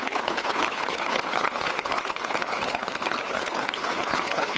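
A large crowd applauding steadily, the dense clapping of many hands.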